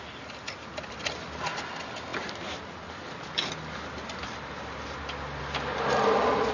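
Scattered light clicks and taps as a replacement distributor is handled and worked into place in a Volkswagen Vanagon engine, with a short scraping rub about six seconds in.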